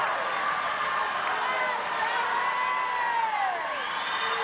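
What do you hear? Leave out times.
Swim-meet crowd cheering and shouting, many voices overlapping without a break, with some high-pitched yells, in the reverberant hall of an indoor pool.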